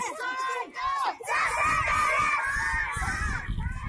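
A group of schoolchildren shouting a Hindi slogan together. The chant breaks briefly about one and a half seconds in, then comes back louder and is held longer.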